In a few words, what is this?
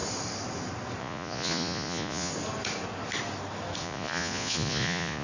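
metal parts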